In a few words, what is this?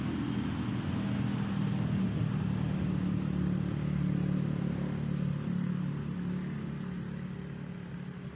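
engine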